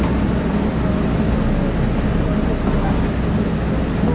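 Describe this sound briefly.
Off-road vehicle's engine running steadily as it drives along a dirt forest trail, a continuous low rumble with ride noise.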